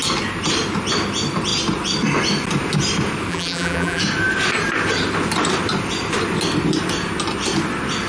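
Light, irregular metallic clicks, taps and scrapes as a cutting bit is fitted into the CNC router spindle's collet and the collet nut is tightened, with a short squeak about four and a half seconds in.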